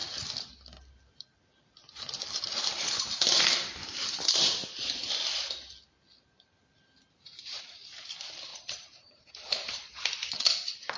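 Metal buckles and rings of a pile of heavy-duty nylon dog collars clinking and rattling against each other as they are handled, with the rustle of the webbing, in three bursts of a few seconds each.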